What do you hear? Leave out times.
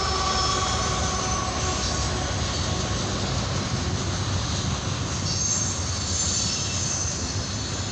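Norfolk Southern freight train of trash container cars rolling past: a steady heavy rumble of wheels on rail with a high wheel squeal.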